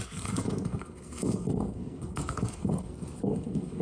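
Garlic being worked in a rubber tube garlic peeler on a countertop: a faint crackle of papery skins, then a few soft, separate knocks as the peeled cloves come out onto the counter.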